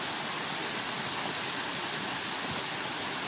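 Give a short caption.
Steady rushing of running water.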